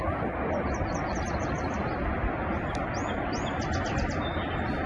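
A small songbird chirping two quick runs of short, high notes over a steady rushing background noise.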